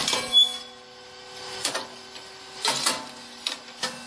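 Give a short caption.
Grain-popping rice cake machine running: a steady machine hum with sharp mechanical clunks as the press cycles.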